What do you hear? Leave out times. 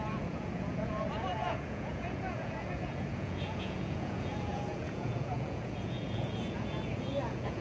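People talking in a crowd over the steady low rumble of idling diesel tour bus engines.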